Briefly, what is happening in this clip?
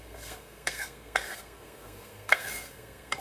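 Spatula stirring and scraping fried bitter gourd and onion in a pan.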